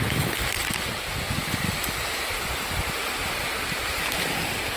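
Wind buffeting the microphone, gusting hardest in the first second, over the steady wash of surf. A few short clicks come just before a second in.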